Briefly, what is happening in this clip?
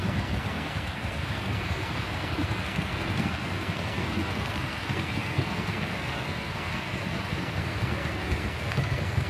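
H0-scale model train rolling along the layout's track: a steady rattling noise of wheels running over rails.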